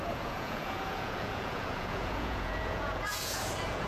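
Steady city street traffic noise, a low rumble of cars on a wide road, with one short hiss a little over three seconds in.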